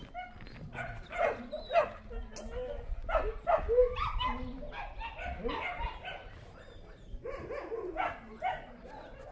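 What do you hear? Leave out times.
A pack of dogs barking repeatedly, short barks following one another in quick runs.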